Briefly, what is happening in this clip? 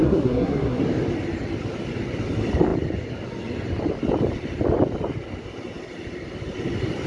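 Container freight train passing.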